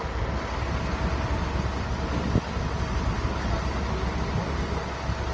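Steady low rumble of running engines, with a single knock about two seconds in.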